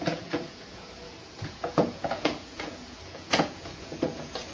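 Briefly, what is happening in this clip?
Irregular clicks and light knocks of a screwdriver working screws out of a Sony CRT television's plastic back cover, with some handling of the cabinet.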